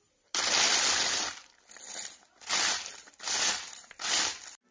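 Hand-pulled string chopper worked in five quick pulls, each a whirring, crunching burst of the spinning blades crushing biscuits inside. The first pull is the longest, and the sound cuts off suddenly near the end.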